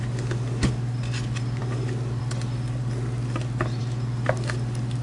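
Hard-plastic meat shredder claws tearing cooked chicken apart in a bowl: faint soft scrapes and ticks with a few sharper clicks of the claws against the bowl, over a steady low hum.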